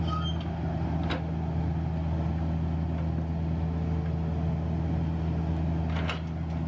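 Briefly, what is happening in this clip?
John Deere 50G compact excavator's diesel engine running steadily under load while it digs.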